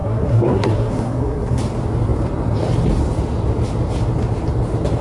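Procharger-supercharged 6.2-litre LT1 V8 of a 2019 Camaro 2SS 1LE idling after a cold start through its MBRP axle-back exhaust, a low steady rumble. A thump about half a second in, and a softer one around three seconds in.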